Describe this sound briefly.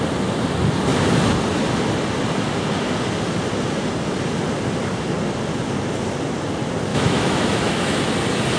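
Ocean surf.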